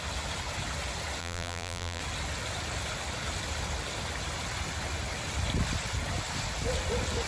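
Pond fountain: water spouting from a stone sculpture and splashing down into the pond, a steady rushing splash. A brief low rumble comes near five and a half seconds in.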